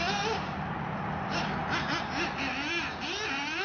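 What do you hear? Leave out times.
Kyosho MP10 1/8-scale nitro buggy's engine revving up and easing off again and again as it laps a dirt track.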